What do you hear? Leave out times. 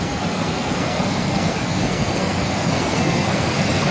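Steady rush of flowing creek water.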